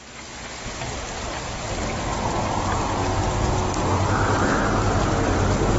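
Steady rain, fading in from silence and slowly growing louder, over a low hum.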